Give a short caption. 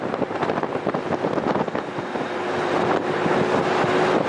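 Road traffic noise with voices in the background.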